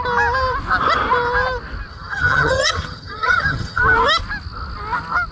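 A flock of Canada geese honking in flight. Many short, overlapping calls come from several birds at once, with a couple of louder honks around three and four seconds in.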